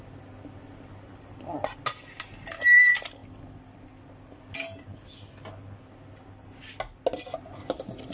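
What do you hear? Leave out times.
Kitchenware clinking and knocking on a stainless steel pot as soup ingredients are tipped in and a glass lid is handled over it.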